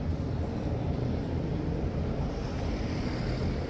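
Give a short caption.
Busy city-street road traffic: a steady rumble of engines and tyres from vehicles passing close by.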